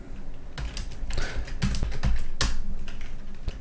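Typing on a computer keyboard: an uneven run of key clicks.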